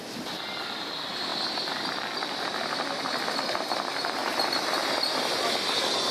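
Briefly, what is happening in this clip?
A small electric utility cart driving toward the listener, its running noise growing slowly louder over a steady high hiss.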